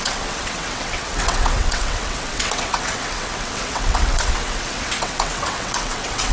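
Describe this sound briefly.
Typing on a computer keyboard: scattered key clicks in small groups as short words are typed and entered, with a few dull low thumps in between.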